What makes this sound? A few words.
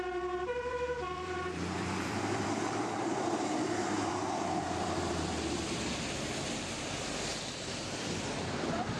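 siren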